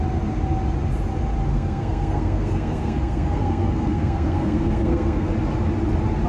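Steady running noise heard inside a moving Istanbul M6 metro car: a low rumble of wheels on rail with a faint steady whine.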